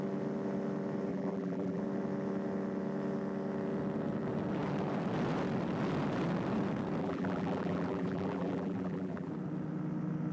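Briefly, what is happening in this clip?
Aliferrari Tucano ultralight's propeller engine droning, heard from the cockpit.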